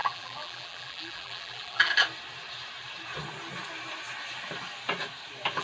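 Pork pieces sizzling as they are sautéed in oil in a stainless steel pan, stirred with a wooden spatula that knocks and scrapes against the pan a few times, loudest about two seconds in.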